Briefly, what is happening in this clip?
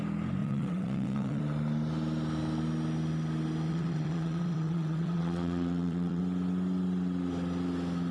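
Toyota Avanza car engine driving a jet-drive longtail river boat, running hard. Its revs drop and climb back several times, holding steady in between.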